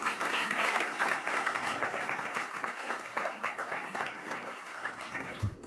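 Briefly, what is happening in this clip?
Audience applauding.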